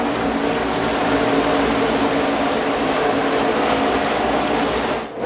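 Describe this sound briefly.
NASCAR Xfinity stock cars' V8 engines running at speed on the oval, first as a steady drone of the field.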